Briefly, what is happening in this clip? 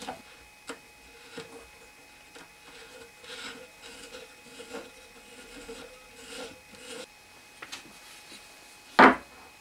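Hand assembly of a threaded-rod jig.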